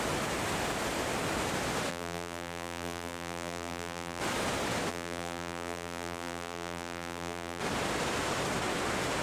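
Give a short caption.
Heavy Pacific surf breaking over rocks: a steady rush of white water and foam washing around them, with no single crash standing out.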